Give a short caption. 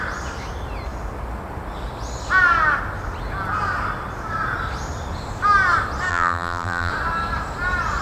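Large-billed crows cawing in several bursts of quick, repeated caws with short pauses between the bursts.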